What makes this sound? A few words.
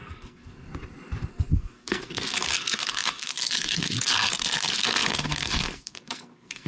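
card pack wrapper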